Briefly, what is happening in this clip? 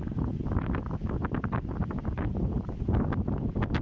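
Wind buffeting a phone's microphone: a loud, uneven low rumble that gusts throughout.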